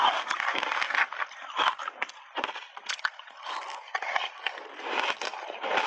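A metal spoon scraping and digging through a bowl of powder-coated ice, then a mouthful of ice being crunched between the teeth in dense, crackling bites.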